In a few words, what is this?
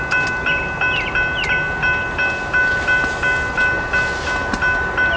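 crossing bell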